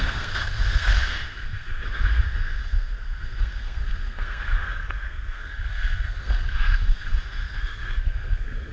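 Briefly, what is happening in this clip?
Wind rushing over a GoPro's microphone as a skier runs downhill, with the hiss of skis sliding on packed snow.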